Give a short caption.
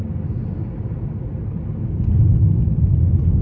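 Car driving on a wet, snowy road, heard from inside the cabin: a steady low rumble of tyres and engine.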